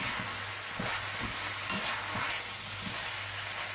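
Bell pepper and pork sizzling in hot oil in a stainless steel wok, stirred with a wooden spatula that scrapes and knocks against the pan at irregular moments, with a low steady hum underneath.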